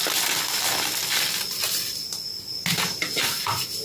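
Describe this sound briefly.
Hands crushing a heart-shaped block of reformed gym chalk.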